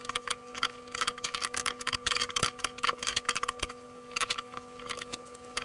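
Small hardwood bottle-stopper blanks clicking and knocking against each other and the wooden workbench as they are shuffled and pushed into a row by hand. The light, irregular clicks come thick and fast at first and thin out in the second half, over a faint steady hum.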